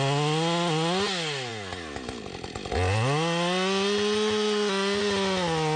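Two-stroke chainsaw cutting into the base of a standing spruce trunk, starting abruptly at full throttle. The revs drop away about one and a half seconds in as it eases off. They open up again just over two and a half seconds in and hold high through the cut, with a short dip near the end.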